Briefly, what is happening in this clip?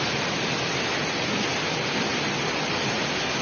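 Heavy typhoon rain falling in a steady, even hiss.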